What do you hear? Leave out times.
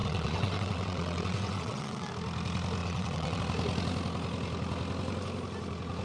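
Tractor's Perkins diesel engine running steadily.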